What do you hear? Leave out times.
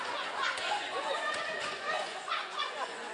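Indistinct overlapping voices of players and bench calling out in a large sports hall, with a few short knocks mixed in.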